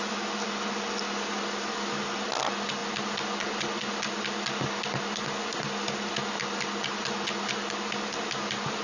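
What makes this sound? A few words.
slime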